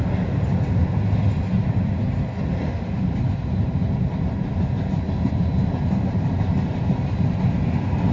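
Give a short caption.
Freight train of gondola, box and tank cars rolling past at a steady pace: a continuous low rumble of steel wheels on the rails.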